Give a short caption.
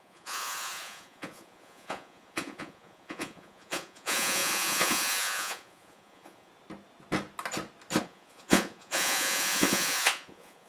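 Cordless electric screwdriver backing out laptop motherboard screws.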